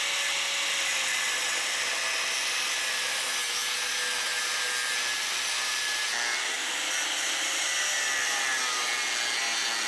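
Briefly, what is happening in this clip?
Angle grinder grinding down the heads of the factory rivets that hold a leaf-spring mount to a steel truck frame. The grinding runs without a break, its motor pitch dipping and recovering several times.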